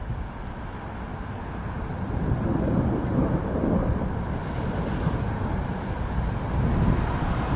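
Thunder rolling in a storm: a deep, continuous rumble that grows louder over the first few seconds and swells again about three to four seconds in and near the end.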